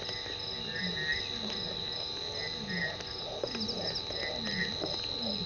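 Night chorus of insects and frogs: a steady high insect trill runs under repeated low, falling frog calls, with a few faint sharp clicks.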